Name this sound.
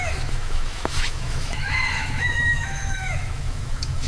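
rooster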